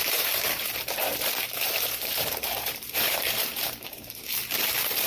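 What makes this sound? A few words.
packaging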